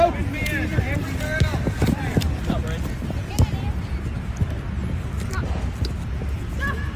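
A soccer ball kicked twice: two sharp thuds about two seconds apart, the first the louder.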